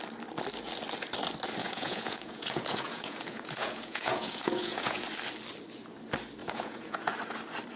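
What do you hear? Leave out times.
Plastic shrink wrap crinkling and tearing as it is peeled off a cardboard trading-card box, with rustling and scraping as the cardboard lid is opened and folded back.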